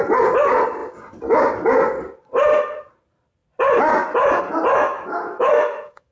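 German shepherd barking in quick runs of loud barks with bending pitch, with a short pause about three seconds in and one last bark near the end.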